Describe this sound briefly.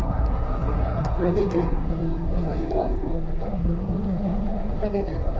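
Renault Sandero RS's 2.0-litre four-cylinder engine heard from inside the cabin under hard acceleration on track, its pitch climbing through the revs and dropping at each gear change.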